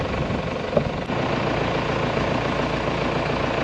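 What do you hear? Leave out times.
Four-wheel drive's engine running steadily as it drives along a dirt track.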